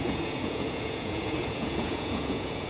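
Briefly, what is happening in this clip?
Freight train hauled by an EF210 electric locomotive passing through a station without stopping.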